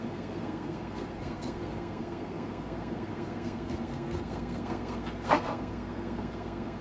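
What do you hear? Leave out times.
Steady low hum of room noise.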